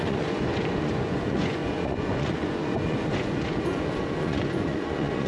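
Outboard motor running at speed on an aluminum boat, with steady wind noise on the microphone. Short knocks come about once a second.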